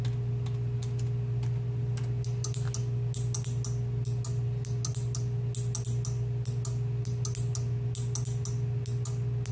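Mechanical relays on an 8-channel 5 V relay board clicking on and off as a test script switches the channels in turn: dozens of sharp clicks, a few at first and then in quick, uneven succession from about two and a half seconds in. A steady low electrical hum runs under them.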